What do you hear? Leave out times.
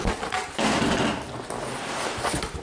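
Cardboard shipping box being handled and opened: a few sharp knocks and scrapes of cardboard.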